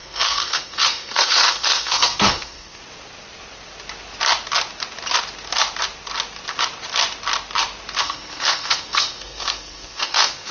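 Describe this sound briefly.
A plastic 3x3 puzzle cube being turned at speed.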